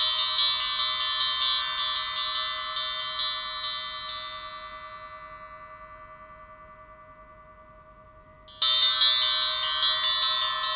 Sound effects > Other
handbell with multiple tongues, gives off a delicate multe-layered sound
bell, chime, tingle, ring